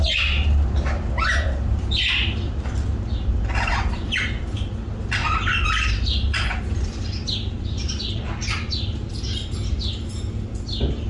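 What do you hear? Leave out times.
Several budgerigars chirping and chattering in many short, high calls.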